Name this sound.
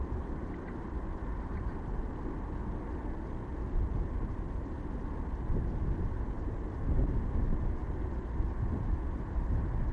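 wind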